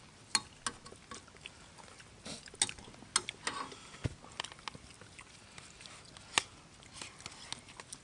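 A scatter of light clicks and taps at irregular intervals, most of them in the first half and thinning out toward the end.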